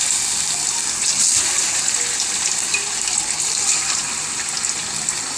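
Marinated chicken pieces sizzling and crackling in shallow hot mustard oil in an iron karahi. The sizzle swells louder about one and a half seconds in as more pieces are laid into the oil.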